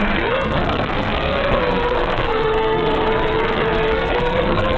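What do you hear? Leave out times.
FPV quadcopter's four 2204 2300KV brushless motors on a 4S battery whining steadily.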